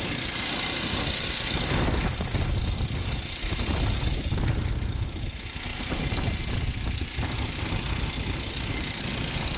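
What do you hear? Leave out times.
Gas engine of a Woodland Mills HM122 portable bandsaw mill running steadily under load as the band blade saws through a fir cant, with wind on the microphone.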